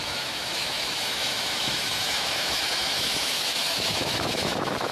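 Heavy rain hissing steadily over a street, with cars and microbuses driving through on the wet road; the tyre spray grows louder about four seconds in as vehicles pass close.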